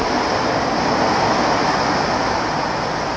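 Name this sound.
ocean waves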